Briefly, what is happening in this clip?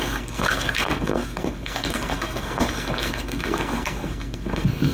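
Cardboard and plastic toy packaging crinkling and rustling in the hands, with scattered small clicks and taps, as a toy figure is unwrapped.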